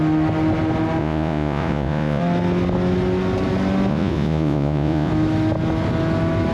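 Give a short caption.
Mazda Miata race car's four-cylinder engine heard from inside the cockpit, running hard on track.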